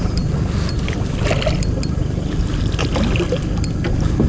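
Boat motor running steadily with light splashing and small knocks as a hooked walleye is brought to a landing net at the side of the boat.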